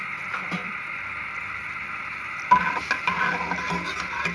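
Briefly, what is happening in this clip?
A slotted metal spoon scraping and clinking against a metal karahi as it spreads hot oil over the pan.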